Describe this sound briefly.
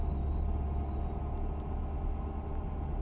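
A car driving on a highway, heard from inside the cabin: a steady low rumble of engine and tyres on the road, with a faint whine that drifts slowly up in pitch a couple of times.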